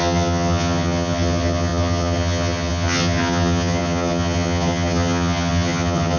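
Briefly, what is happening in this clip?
CAT 305E2 mini excavator's diesel engine running steadily under working load, with a steady higher tone over it. Debris clatters out of the bucket into the dump truck's steel bed.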